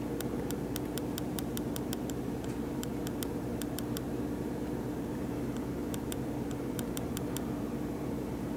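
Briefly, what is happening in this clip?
Steady low electrical hum with hiss, broken by three runs of light, quick clicks.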